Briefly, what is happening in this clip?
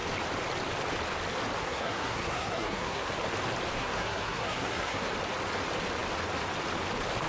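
River water flowing: a steady, even rush of water with no let-up.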